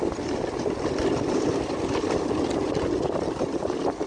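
Small motor scooter engine running while riding, with a steady, uneven low rumble.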